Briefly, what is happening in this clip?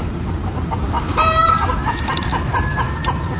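Chickens clucking.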